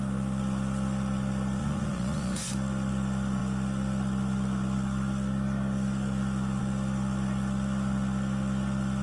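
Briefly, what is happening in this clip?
An engine running at a steady, unchanging speed with a constant drone.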